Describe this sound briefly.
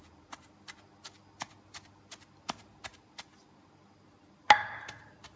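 Pestle pounding herbs and chicken into a paste in a mortar.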